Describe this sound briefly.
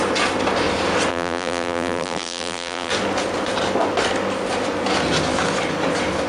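Pages of a hardcover photobook being turned by hand: soft paper rustles and flaps.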